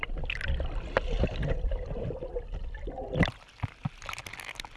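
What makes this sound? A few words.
water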